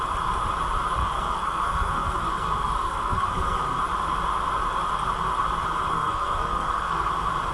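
Steady background hiss, even and unchanging, strongest in the upper-middle range, with a low rumble beneath it.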